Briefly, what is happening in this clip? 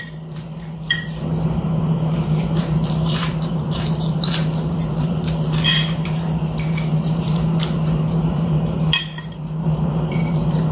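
Chopsticks clicking and tapping against a ceramic plate and bowl while eating, with a few brief ringing clinks.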